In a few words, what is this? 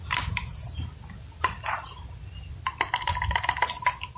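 paint roller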